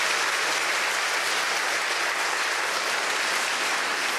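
Congregation applauding, a steady unbroken clapping.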